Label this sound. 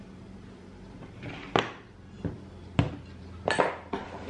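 tabletop knocks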